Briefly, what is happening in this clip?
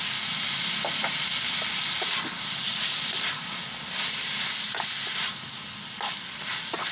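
Stir-frying in a wok: a steady frying sizzle with the scrapes and clicks of a metal ladle stirring leafy greens.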